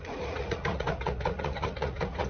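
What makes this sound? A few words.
power press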